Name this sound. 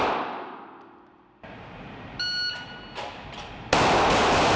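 pistol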